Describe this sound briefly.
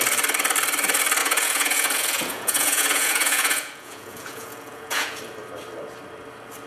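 Skew chisel roughing down a banksia pod spinning on a wood lathe.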